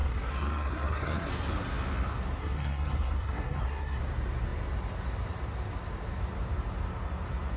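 Steady low rumble of outdoor urban background noise, with no distinct events standing out.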